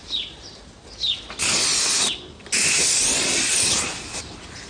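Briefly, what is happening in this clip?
Aerosol mosquito repellent sprayed from a can.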